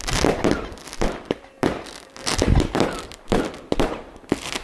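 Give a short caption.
Category 2 consumer fireworks going off: a fast, irregular string of sharp bangs as aerial shots burst, with hissing between the bangs.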